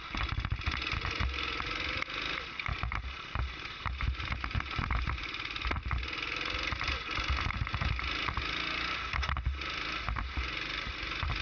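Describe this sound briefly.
Go-kart engine running on the move, heard from the kart itself.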